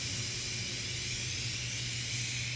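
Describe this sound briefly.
Steady shop machinery drone: a constant low hum under an even, airy hiss, unchanging throughout.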